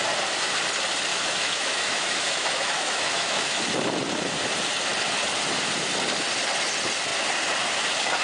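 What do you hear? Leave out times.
Loram SBC-10 shoulder ballast cleaner working on the track: a steady, even machine noise of the working rail machine, with a faint steady high whine.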